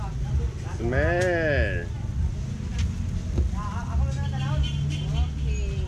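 Steady low rumble of road traffic with people's voices over it; one voice rises and falls in a drawn-out sound about half a second in.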